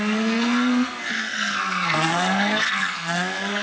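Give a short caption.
Rally car engine revving hard and dropping back again and again as the car slides around cones, with tyre squeal from the sliding tyres.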